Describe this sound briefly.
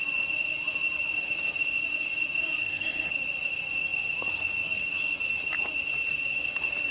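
A steady, high-pitched insect drone that holds one pitch throughout, with a few faint clicks.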